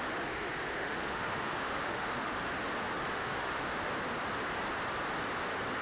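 Steady rushing noise from a camera aboard an RC jet in flight: airflow over the airframe mixed with its Swiwin SW60 turbine running at a constant setting.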